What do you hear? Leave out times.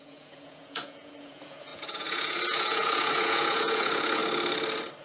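Wood lathe running with a low steady hum.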